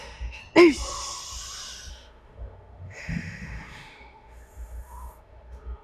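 A woman breathing hard and straining through seated leg curls, close on a clip-on microphone. About half a second in comes a sudden grunt that drops in pitch and trails into a long breath out, and another forceful exhale follows around three seconds in.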